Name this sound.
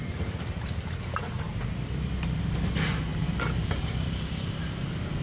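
traffic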